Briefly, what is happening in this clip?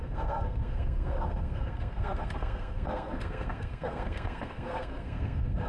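Wind rushing over the microphone and a mountain bike's tyres rolling over dirt and rocks on a fast descent, with scattered light rattling clicks from the bike.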